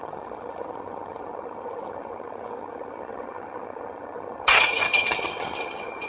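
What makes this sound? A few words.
disc golf basket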